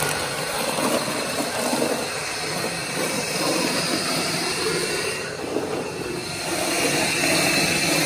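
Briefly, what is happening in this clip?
Electric giò grinder (a bowl-type chopper) running, pounding raw horse meat into a smooth paste.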